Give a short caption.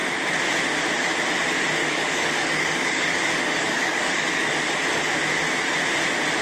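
Wind machine blowing a steady, loud rush of high-speed air against a fence panel.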